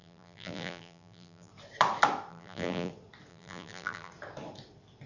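Wire whisk mixing mascarpone into egg yolks and sugar in a ceramic bowl: irregular wet stirring strokes, a few of them sharper where the wires hit the bowl, the strongest about two seconds in.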